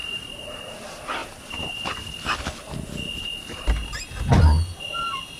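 Cricket trilling in repeated bursts of about a second, with short pauses between. A few soft rustles and clicks are heard, and a loud thump comes about four and a half seconds in.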